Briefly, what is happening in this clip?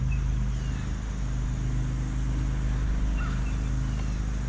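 Steady low rumble and hum of road traffic on the bridge overhead.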